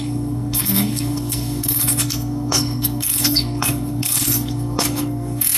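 Plastic honey squeeze bottle being handled and squeezed over a mug: a few sharp clicks and several short hissing spurts of air. A steady low hum runs underneath.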